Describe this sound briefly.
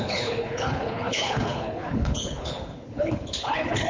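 Basketball dribbled on a hard court, irregular bounces echoing in a large hall, with players and spectators shouting over it.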